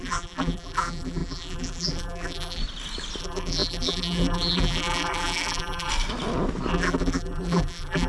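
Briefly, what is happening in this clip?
Irregular knocks and clatter as a climbing-park course element is crossed.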